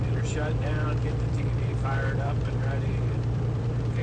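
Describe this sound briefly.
Steady low drone of a semi-truck's diesel engine and road noise heard inside the cab at highway speed, with a person's voice going on over it throughout.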